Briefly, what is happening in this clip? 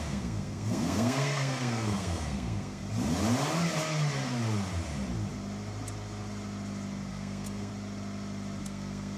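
Car engine idling, heard from inside the cabin, between quick throttle blips that each rise and fall back to idle.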